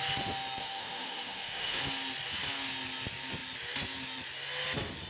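Angle grinder with a sanding disc running against a wooden axe handle, sanding it down. The sanding noise swells and eases as the disc is pressed to and lifted from the wood.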